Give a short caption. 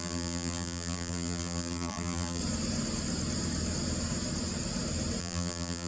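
Steady outdoor ambience: a high, even insect drone over a low steady rumble.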